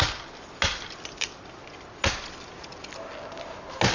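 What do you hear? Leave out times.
Hatchet chopping into a sapling near its base.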